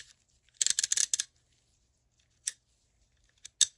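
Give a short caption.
Billings S-1410 Vitalloy 1/2-inch-drive box-head ratchet, just reassembled, clicking as its pawl rides over the gear teeth while the handle is worked.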